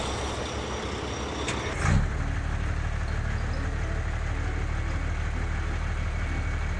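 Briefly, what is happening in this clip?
Heavy machinery engines running steadily.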